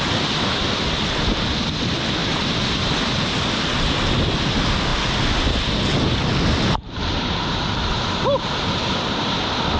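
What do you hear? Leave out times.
Whitewater of a river rapid rushing steadily around a kayak, with wind buffeting the camera microphone.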